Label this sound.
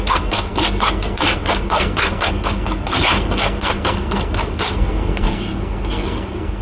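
strainer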